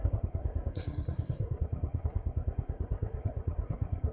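Royal Enfield Continental GT's single-cylinder engine running at idle revs with a steady thump, about ten beats a second, as the bike rolls to a stop. A brief high squeak about a second in.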